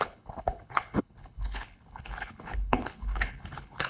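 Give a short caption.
Slime being peeled out of a clear plastic mould and squeezed by hand, making dense sticky crackles, pops and tearing sounds, with a brief lull late on.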